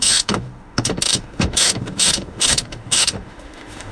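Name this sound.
ratchet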